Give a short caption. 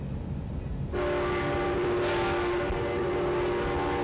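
Train horn blasting up close, several tones sounding together.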